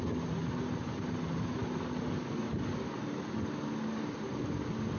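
Steady mechanical hum of a running motor, with a low steady tone and a single faint click near the middle.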